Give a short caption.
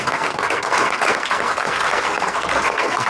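Audience applauding: dense, steady clapping from many people in a cinema auditorium.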